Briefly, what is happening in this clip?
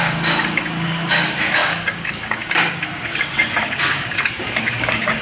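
Aluminium gearbox cover of a Honda Activa 110 being worked by hand down onto its shafts and the gasketed casing.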